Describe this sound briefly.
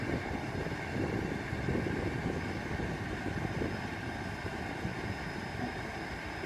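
Agricultural aircraft's engine and propeller running on the ground, with a steady high whine.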